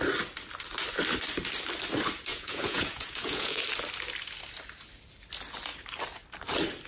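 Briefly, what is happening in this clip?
Glittery slime with floam foam beads mixed in, being kneaded, squeezed and stretched by hand.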